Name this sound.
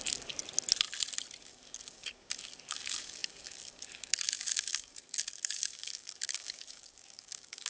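clicks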